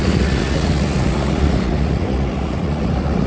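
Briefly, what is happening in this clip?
Steady engine drone and road noise from riding along in busy city traffic of motor scooters and cars.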